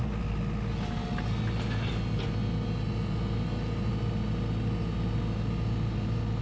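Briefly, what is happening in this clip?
JCB JS145WT wheeled excavator's diesel engine running steadily while the boom and bucket move slowly.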